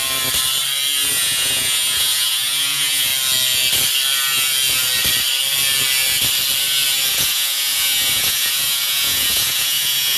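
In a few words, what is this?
angle grinder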